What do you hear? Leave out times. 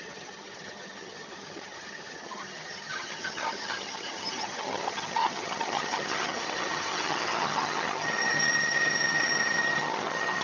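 Tri-ang model trains running on the track.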